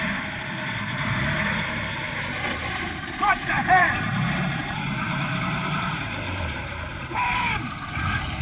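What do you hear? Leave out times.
Film soundtrack of a truck engine running and revving under strain, with mechanical knocks and steady machine tones, the sound changing abruptly at several cuts.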